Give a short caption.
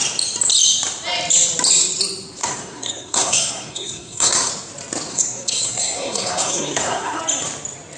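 Irregular footfalls and stamping lunges of badminton shadow footwork on a hard indoor court floor, with voices talking throughout.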